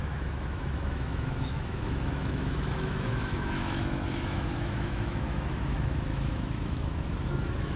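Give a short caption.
Steady road-traffic noise: a low rumble of passing vehicles.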